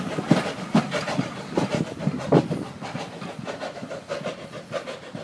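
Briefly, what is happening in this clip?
Vintage carriages of a steam-hauled train rolling past close by, wheels clattering in quick repeated clicks over the rail joints.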